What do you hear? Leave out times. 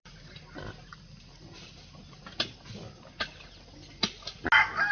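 Chickens clucking.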